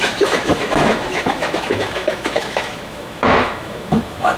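Glassware and a bottle handled on a kitchen counter: a string of small clicks and taps, with two louder knocks, one about a second in and one near the end.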